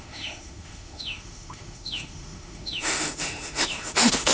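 A bird repeats a short, thin whistle that slides downward, about once a second. From about three seconds in, louder bursts of splashing and rustling come as the fishing rod is jerked up and a fish is hooked.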